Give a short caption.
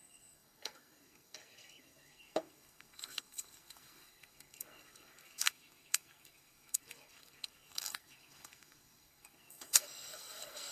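Scattered clicks, knocks and brief rustles.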